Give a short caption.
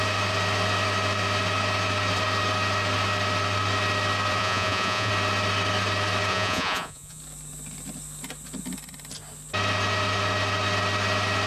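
Metal lathe running and turning a bar, a steady motor and gear hum.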